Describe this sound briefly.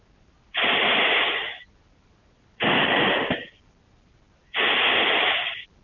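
A man breathing slowly and deeply into the microphone, demonstrating abdominal (belly) breathing.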